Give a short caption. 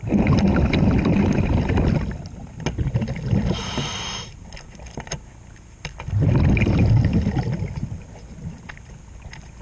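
A scuba diver breathing through a regulator underwater.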